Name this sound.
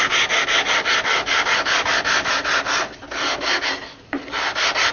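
hand sanding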